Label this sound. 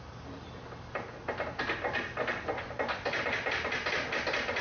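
screw driving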